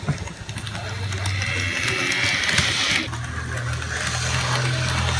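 Kato N-gauge Glacier Express model train running on its track: a faint low hum from the small motor with a light hiss and scattered clicks of wheels on rail. The sound cuts off sharply about three seconds in, then builds again.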